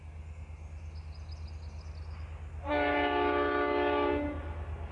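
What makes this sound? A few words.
diesel locomotive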